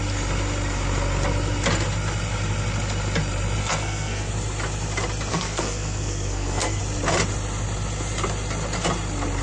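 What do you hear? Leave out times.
JCB 3DX backhoe loader's diesel engine running steadily under hydraulic load as the rear backhoe arm digs soil.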